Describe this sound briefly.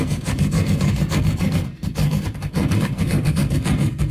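Hand pad saw cutting through plasterboard with quick rasping strokes.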